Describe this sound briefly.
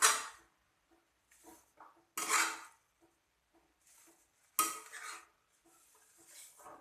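Metal spatula scraping and knocking against a kadhai as sliced cabbage and potato are stirred and turned over.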